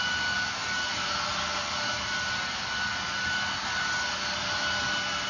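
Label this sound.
fan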